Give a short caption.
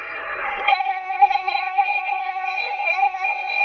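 Xiegu X6100 transceiver's speaker receiving the busy 40 m band: hiss and garbled single-sideband voices sliding in and out of tune as the dial is turned.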